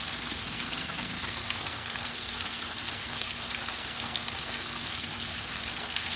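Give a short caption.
Small rock waterfall splashing steadily into a koi pond, with rain falling on the pond's surface.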